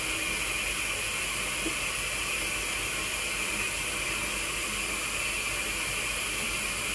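Thin stream of water running from a bathroom sink faucet into the basin, a steady hiss.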